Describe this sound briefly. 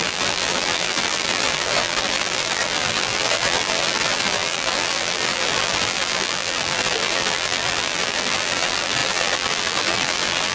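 Heavy hail pelting grass and pavement: a loud, dense, steady hiss.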